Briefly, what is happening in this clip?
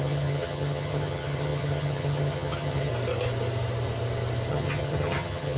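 A steady low kitchen hum, with vegetables cooking quietly in a wok.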